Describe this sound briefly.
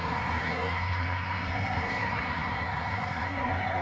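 Claas Jaguar 850 self-propelled forage harvester with an Orbis 600 maize header, chopping maize: a steady machine drone with several steady whining tones, and tractors running alongside.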